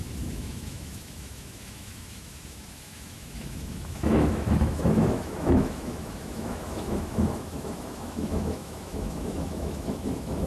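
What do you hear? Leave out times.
Thunderstorm ambience.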